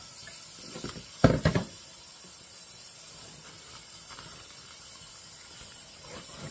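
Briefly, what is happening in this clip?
Plastic zip-top bag crinkling and rustling with scattered knocks at a stainless steel kitchen sink.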